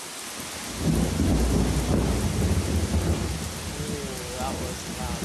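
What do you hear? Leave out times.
Thunder after a nearby lightning strike.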